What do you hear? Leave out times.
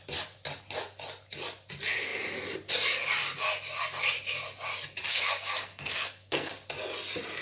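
Wooden spoon stirring dry granulated sugar in a nonstick frying pan: a gritty scraping and rasping in quick repeated strokes.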